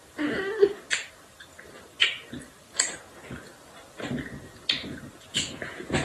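Sharp clicks from a child, coming irregularly about once a second, with soft vocal sounds in between.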